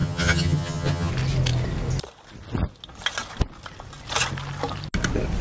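Short crunchy scrapes as scales are scraped off small bata fish against an iron boti blade. After a cut, a few sharp snaps and clicks as cauliflower florets are broken apart into a steel bowl.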